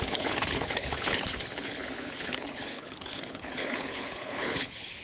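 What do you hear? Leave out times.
Mountain bike ridden fast down a rocky trail.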